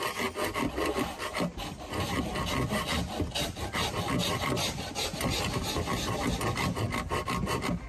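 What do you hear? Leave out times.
Japanese pull saw (Z-saw) cutting through a green bamboo pole in quick back-and-forth strokes.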